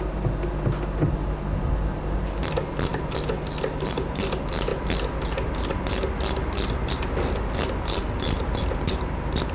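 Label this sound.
ratchet wrench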